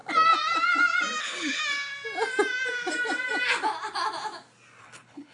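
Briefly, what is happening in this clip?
Girls laughing hard in quick bursts.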